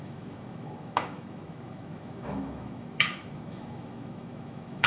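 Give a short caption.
Metal spoons clinking against glass bowls in scattered single taps.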